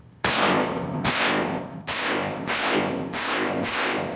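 Pistol shots fired in a steady string: six shots about two-thirds of a second apart, the first about half a second in. Each leaves a long echo off the concrete walls of an indoor range.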